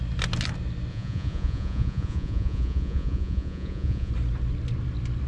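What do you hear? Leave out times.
Steady low mechanical hum, with scattered short clicks and a few brief rustles as gloved hands move through metal-clad cables and debris.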